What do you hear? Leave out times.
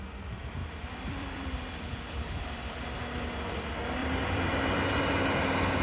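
4x4 vehicle's engine pulling under load off-road.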